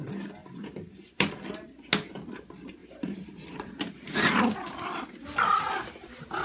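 A small Morkie dog vocalizing while playing with its toys, with two sharp knocks about a second and a half and one and a half seconds in. The rougher dog sounds come in the second half.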